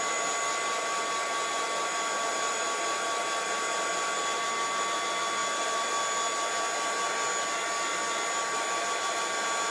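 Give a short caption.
Handheld craft heat gun running steadily, a constant rush of blown air with a steady high motor whine.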